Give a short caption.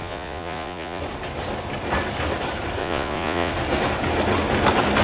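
Narrow-gauge locomotive whistle.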